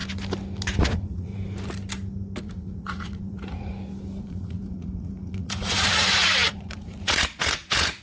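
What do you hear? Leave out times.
Impact driver sinking a hex-head screw into 3/4-inch Coosa composite board.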